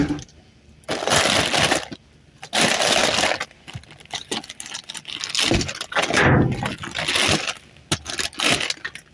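Plastic trash bags and produce wrappings crinkling and rustling in bursts as a grabber pole pokes and shifts them, with two sharp knocks a little past the middle, the loudest sounds.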